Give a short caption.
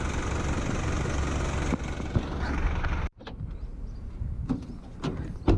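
Small truck's engine running steadily, with road and wind noise, heard from its open cargo bed.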